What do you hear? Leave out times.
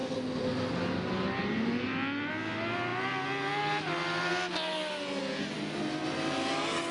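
Several open-exhaust supersport motorcycles passing one after another at full throttle. Each engine's pitch climbs as the bike accelerates and drops as it goes by, and the bikes often overlap.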